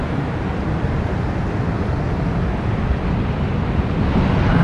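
Steady rushing of water pouring over a dam spillway.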